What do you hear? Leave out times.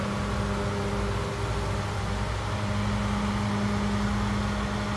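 Diesel engines of hydraulic excavators running: a steady drone whose pitch steps up or down slightly a few times, over a low rumble.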